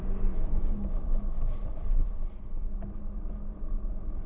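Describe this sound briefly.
Cabin sound of a 2022 Force Gurkha's diesel engine running steadily while it drives over a rough dirt track, under a heavy low rumble from the tyres and body on the bumpy surface, with a few faint brief rattles.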